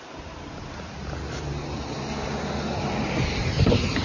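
Car interior engine and road noise, a steady rumble that grows louder as the car picks up speed, with one sharp thump just before the end.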